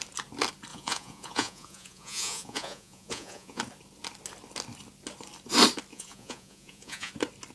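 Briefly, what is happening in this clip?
Close-up chewing and crunching of crispy deep-fried pork, with irregular sharp crunches all through.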